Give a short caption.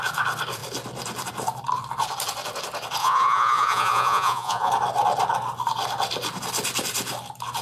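Teeth being brushed with a manual toothbrush: wet scrubbing in uneven swells with short pauses.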